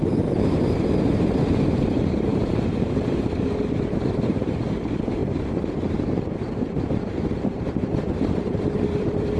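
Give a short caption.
Wind rushing over a motorcycle rider's helmet-mounted microphone at about 40 mph, with the motorcycle's engine running steadily underneath and a faint steady whine coming and going.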